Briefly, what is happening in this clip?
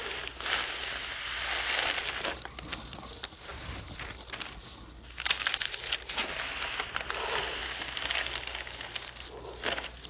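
A thin translucent pressing sheet crinkling and rustling as a hand iron slides across it and it is lifted and moved over a quilt sandwich. The iron's heat is fusing the quilt layers together for basting.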